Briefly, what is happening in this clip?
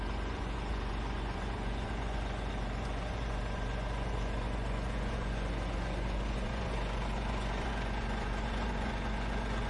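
Scania R410 tractor unit's 13-litre inline-six diesel idling steadily.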